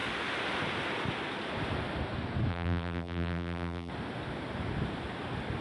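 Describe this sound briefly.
Heavy hailstorm with rain: a dense, steady roar of hailstones and rain pounding the ground, with gusts buffeting the microphone.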